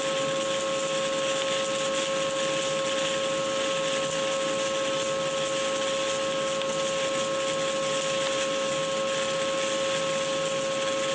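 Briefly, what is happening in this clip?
Stick-welding arc of a 2.5 mm ESAB OK 48.00 (7018) low-hydrogen electrode burning steadily on an open root pass: an even, continuous frying hiss with no breaks in the arc, and a steady tone underneath.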